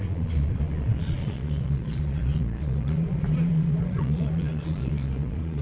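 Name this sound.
voices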